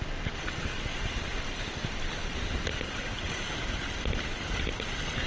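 Choppy lake water sloshing against a concrete pier wall, with wind rumbling on the microphone. A few short sharp clicks come about two and a half seconds in and several more in the last second and a half.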